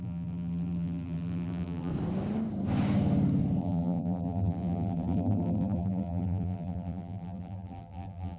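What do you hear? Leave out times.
C6 Corvette Grand Sport's 6.2-litre V8 running as the car drives toward and past.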